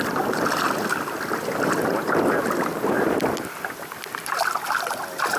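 Water sloshing and lapping against a boat hull, with two sharp clicks a little past halfway.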